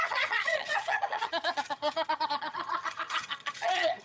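A girl laughing hard in a long run of quick, high-pitched bursts that trails off near the end.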